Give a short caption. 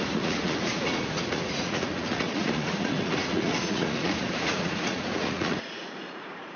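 Freight train of tank cars rolling past on steel rails, wheels clicking over the rail joints.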